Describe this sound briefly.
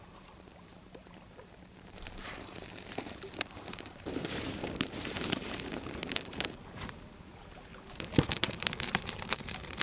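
Small campfire of dry conifer twigs crackling as it catches.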